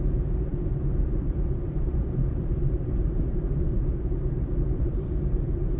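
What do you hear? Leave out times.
Car being driven: a steady low rumble of engine and road noise that holds an even level throughout.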